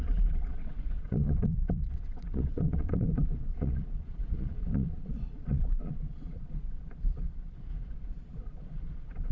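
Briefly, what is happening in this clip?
Wind rumbling on the microphone of a kayak-mounted camera.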